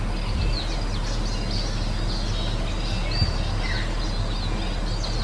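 Forest ambience: many small birds chirping and calling, over a steady low hum, with a single thump a little past halfway.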